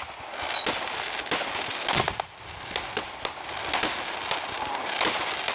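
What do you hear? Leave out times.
Aerial fireworks bursting in quick succession.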